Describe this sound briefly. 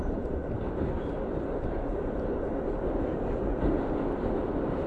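Bombardier-built R62A subway car running noise heard from inside the car: a steady, loud rumble of the moving train as it runs from a station into the tunnel.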